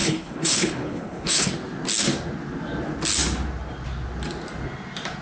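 Ratchet wrench clicking in short strokes, a few clicks at a time, tightening the carburetor boot clamps with an 8 mm socket. Five clear bursts are followed by a few fainter ones near the end.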